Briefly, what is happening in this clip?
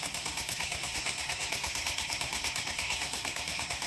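Single-cylinder diesel engine of a small portable water well drilling rig running steadily, a rapid, even chugging knock, with drilling mud circulating.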